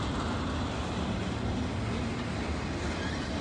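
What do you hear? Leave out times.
Freight train rolling past on the main line.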